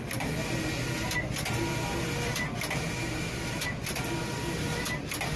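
Tongxing TX280TI 18G computerised flat knitting machine running, its carriage working the needle bed with a steady mechanical hiss. A short cluster of sharp clicks comes about every one and a quarter seconds.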